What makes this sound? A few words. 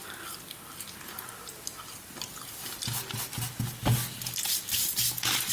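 chewing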